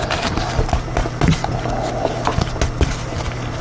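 Clear plastic top loader being handled as a trading card is slipped into it: a string of light plastic clicks and taps between about one and three seconds in.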